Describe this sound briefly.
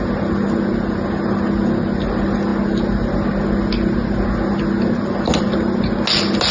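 A small knife carves and shaves a bar of green soap, giving sharp crackles and snaps as chips and curls break off. They come now and then.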